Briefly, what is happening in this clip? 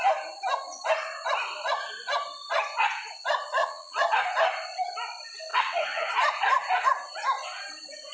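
A pack of hunting dogs barking and yelping excitedly.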